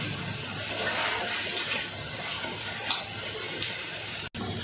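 Bottle-gourd vadas shallow-frying in hot oil in a pan, a steady sizzle, with two light taps of a wooden spatula about three seconds in.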